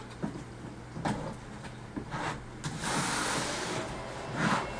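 Alta Labs S24-PoE network switch being plugged in and starting up: a few clicks and knocks from handling the cables and unit, then its cooling fans spin up at boot with a loud rushing whir about three seconds in, over a steady hum.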